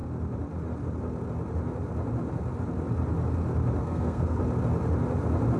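Low rumbling sound-design drone that swells steadily louder, a tension build in a film soundtrack.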